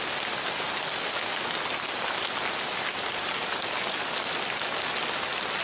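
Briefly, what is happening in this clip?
Steady rain falling: an even hiss with a fine patter of individual drops, unchanging in strength.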